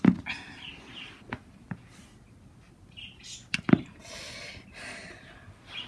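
Plastic toy animal figurines knocked against each other and set down on a carpet: a handful of sharp clicks and soft thuds, two of the thuds heavier, with rustling of handling between them.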